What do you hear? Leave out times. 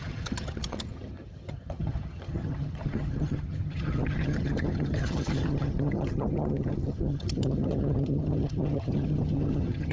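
A mountain bike riding downhill over rock slabs and dirt singletrack: wind buffeting the camera microphone, with the tyres and bike rattling over the rock.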